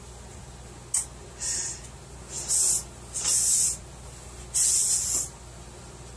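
A cloth rubbed across a stovetop in four short, hissy wiping strokes, with a sharp click about half a second in and a lighter one near the end.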